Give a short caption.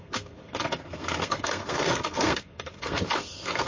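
Cardboard toy box and the plastic bubble-camera toy inside being opened and handled: an irregular run of short clicks, rattles and rustles.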